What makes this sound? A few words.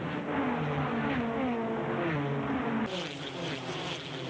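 race car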